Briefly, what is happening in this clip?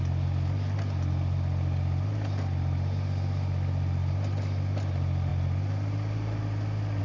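Kubota mini excavator's diesel engine running steadily close by. A steady low hum with a higher note that lifts and drops several times as the boom and bucket work.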